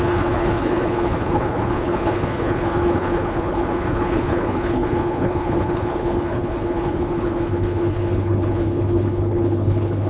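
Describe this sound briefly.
Ship diesel engines droning steadily across the water, a constant hum over a low rumble.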